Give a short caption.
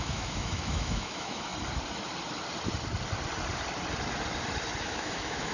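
Floodwater gushing out of an overflowing stormwater manhole and rushing across a flooded yard: a steady rushing hiss.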